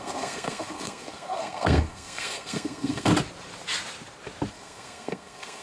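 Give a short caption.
A person getting into the driver's seat of a 2013 Subaru Forester, with rustling of clothing and seat.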